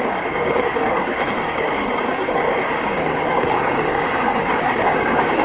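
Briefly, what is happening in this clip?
OO gauge model train running on its track: a steady small-motor and gear whir with a fine rattle of wheels on the rails, heard from on board the train.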